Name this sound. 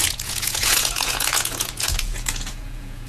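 card pack wrapper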